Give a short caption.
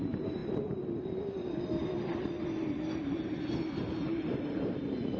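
JF-17 Thunder fighter's single RD-93 turbofan running loud as the jet rolls out along the runway after touchdown, drag chute deployed. A high whine slowly falls in pitch over a steady rumble.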